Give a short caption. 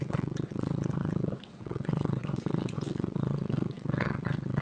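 Domestic cat eating raw lamb.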